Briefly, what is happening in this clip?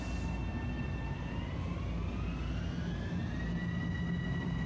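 Metro-North Bombardier M7 electric multiple-unit train approaching and pulling in alongside the platform.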